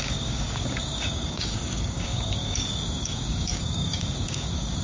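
Insects chirping steadily in the background, a continuous high trill, with a few soft clicks of a fork against a plate.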